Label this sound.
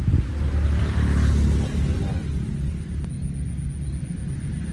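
engine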